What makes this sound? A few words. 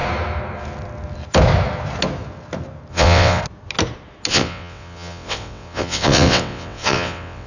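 metal clunks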